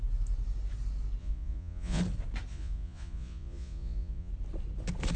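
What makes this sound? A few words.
hay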